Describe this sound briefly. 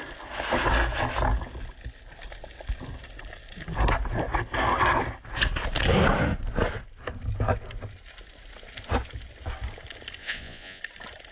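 Muffled underwater noise heard through a camera housing.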